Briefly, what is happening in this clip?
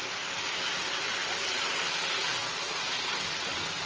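Chicken curry sizzling steadily as it fries in a pan over a turned-up gas flame, stirred with a spatula. A few light knocks of the spatula against the pan come through.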